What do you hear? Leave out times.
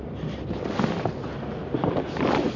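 Heavy vinyl lumber tarps rustling and crinkling in several bursts as they are pulled and folded by hand, over a steady low hum.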